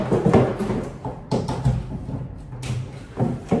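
Handling noises: a sharp knock at the start, then irregular bumps, clicks and rustles as a plug-in car battery charger's cord is handled and plugged into an outlet.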